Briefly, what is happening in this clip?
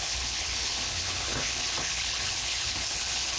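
Pork liver, heart and meat sizzling as they are sautéed in a hot wok.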